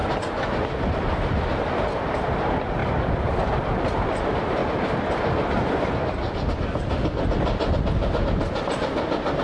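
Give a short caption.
Durango & Silverton narrow-gauge train running along the track: a steady rumble of wheels on rail, with clicking over the rail joints.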